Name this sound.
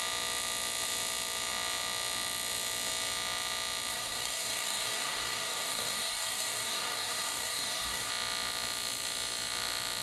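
TIG welder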